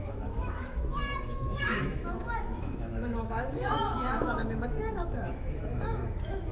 vianden, grand rue, night talk and traffic
In the night time. A group of Village inhabitants with children standing in front of their houses talking while some cars drive through the narrow road.
Vianden, Hauptstraße, Nachtgespräche und Verkehr
Zu später Stunde. Einige Einheimische stehen mit ihren Kindern vor ihren Häusern und unterhalten sich, während ein paar Autos auf der engen Straße fahren.
Vianden, grand rue, discussions nocturnes et trafic
La nuit. Un groupe d’habitants du village avec des enfants discutent devant leurs maisons ; des voitures passent sur la route étroite.
Project - Klangraum Our - topographic field recordings, sound objects and social ambiences
Vianden, Luxembourg, 8 August 2011, ~18:00